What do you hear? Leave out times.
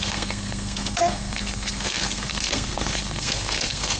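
Paper and cardboard crinkling, rustling and tearing as a parcel box is opened and its paper wrapping pulled apart by hand, in irregular bursts of crackle. A steady low hum runs underneath.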